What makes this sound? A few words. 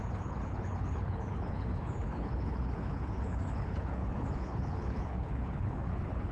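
songbird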